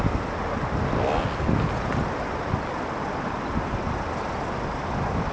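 Steady road-traffic noise, a low even rumble of vehicles waiting and running.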